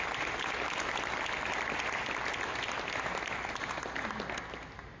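Audience applauding, a dense clatter of many hands that dies away near the end.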